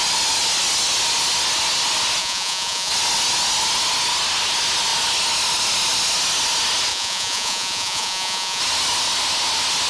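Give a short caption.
High-pressure washer spraying foam sealant: a steady, continuous hiss of spray with a thin steady whine running through it.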